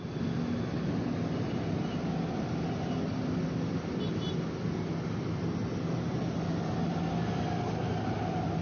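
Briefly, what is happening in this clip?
Diesel engines of tour buses running in slow, crawling traffic: a steady low drone with a hum of engine tones.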